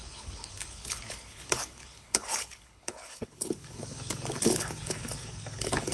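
Scattered light clicks and knocks as hed phao (earthstar) mushrooms are handled in a metal tray, over a low steady hum that grows stronger about halfway through.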